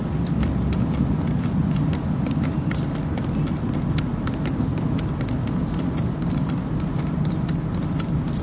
Tallinn Uus
melting dirty snow everywhere